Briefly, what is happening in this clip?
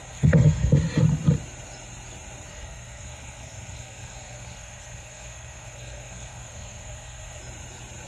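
Scattered knocks and taps of metal pliers and small jars on a wooden workbench while jig heads are dipped in powder paint. There is a single sharp knock, a short soft hiss, a short cluster of knocks, and later a quick run of several taps.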